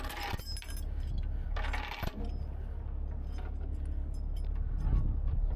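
Steel recovery chain rattling and clinking as it is handled, in bursts at the start and again about two seconds in, over the steady low rumble of a running truck engine.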